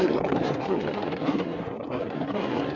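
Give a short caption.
Wind blowing across a hand-held phone's microphone as it is carried along on a moving bicycle. The result is a loud, steady rushing roar with a few brief dropouts.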